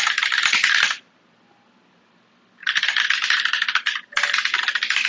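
Fast typing on a computer keyboard: a dense run of key clicks, a pause of about a second and a half, then two more quick runs with a short break between them.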